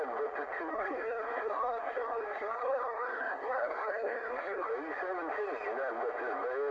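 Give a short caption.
Cobra 148GTL CB radio receiving on AM channel 6 (27.025 MHz): several stations talking over one another at once, a loud, thin-sounding jumble of voices with no clear words.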